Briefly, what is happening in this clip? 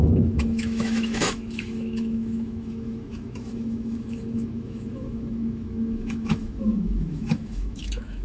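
Eating sounds.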